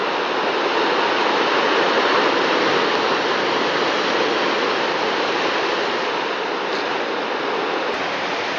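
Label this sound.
ocean waves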